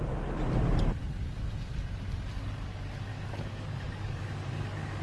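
A loud rushing noise, then from about a second and a half in the steady low running of a Toyota Land Cruiser HZJ75 troop carrier's 1HZ diesel six as the vehicle rolls slowly along.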